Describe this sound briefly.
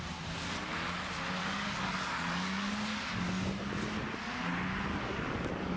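Car drifting around cones, its tyres squealing and skidding while the engine revs rise and fall over and over as the throttle is worked.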